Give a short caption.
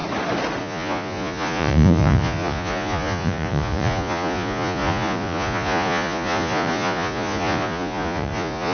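Storm wind gusting hard: a steady rushing noise.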